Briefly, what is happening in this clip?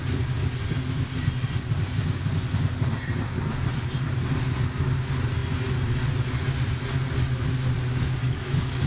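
Loaded coal hopper cars of a freight train rolling past at speed: a steady low rumble of wheels on rail.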